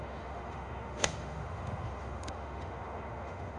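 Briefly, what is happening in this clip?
A 51-degree gap wedge striking a golf ball.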